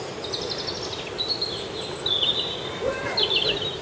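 Small songbirds calling in short, rapid high-pitched trills, about four times, over steady low outdoor background noise.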